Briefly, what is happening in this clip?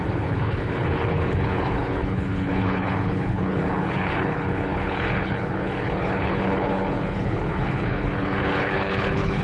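Police helicopter circling overhead.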